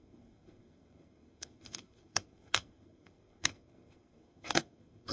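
Sharp clicks and taps of a hard clear plastic lens-filter case being opened and handled. They come irregularly, starting about one and a half seconds in, and the loudest are near the end.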